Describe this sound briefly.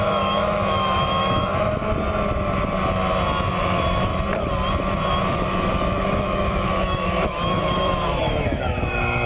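DJI Phantom quadcopter's motors and propellers buzzing steadily in flight, heard from the drone itself, the pitch wavering slightly as it manoeuvres.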